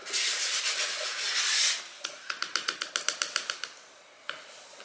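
A thin wooden stick scraping around the inside of a small ceramic ramekin as a thick balm is stirred, then a quick run of light taps against the bowl, about seven a second, and one more tap near the end.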